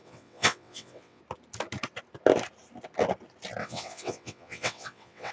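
Cardboard trading-card box being torn open and handled by hand: an irregular run of sharp crackles, clicks and scrapes, with a few longer tearing sounds.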